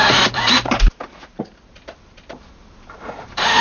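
Cordless drill driving wood screws into a pine frame, a whirring motor run that cuts off suddenly about a second in. Near silence with a few faint ticks follows, and the whirring starts again about half a second before the end.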